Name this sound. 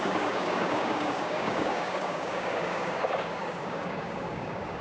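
train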